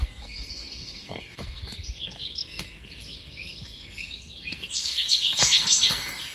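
Small birds singing, a quick run of high chirps that grows louder and busier about four and a half seconds in, with faint footsteps on a stony path at the start and near the end.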